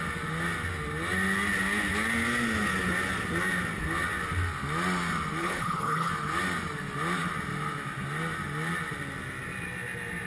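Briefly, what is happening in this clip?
Ski-Doo Summit XP 800 snowmobile's two-stroke engine running under throttle while riding through snow, its pitch rising and falling again and again as it revs up and backs off.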